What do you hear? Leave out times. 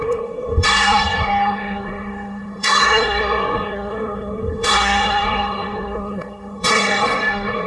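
Single church bell, the A-flat (Lab3) bell of a three-bell ring, tolled slowly.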